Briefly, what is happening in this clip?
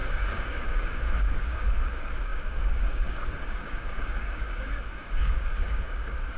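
Rushing whitewater of a river in mild flood, heard from a kayak running the rapids, with water buffeting the microphone.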